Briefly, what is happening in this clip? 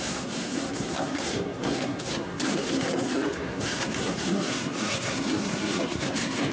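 Rag rubbing and scuffing over rough stitch-welded sheet-metal fender in short, irregular back-and-forth strokes as polyurethane is wiped on.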